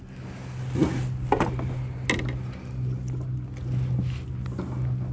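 Handling noise on a kayak: a few scattered knocks, clicks and rustles as a freshly caught bluegill and the fishing tackle are handled, over a steady low hum.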